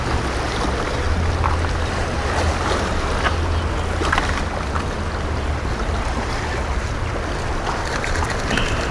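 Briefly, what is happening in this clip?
Small waves washing and splashing against granite jetty boulders, a steady surf wash, with a constant low wind rumble on the microphone.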